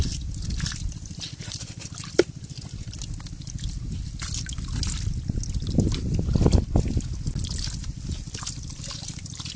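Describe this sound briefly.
Shallow water trickling and dribbling down a cut-open pipe into a plastic basket trap, with small wet splashes and crackles from catfish wriggling through it. A low rumble runs underneath.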